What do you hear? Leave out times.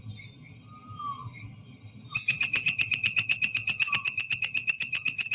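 Three-striped poison frog (Ameerega trivittata) calling.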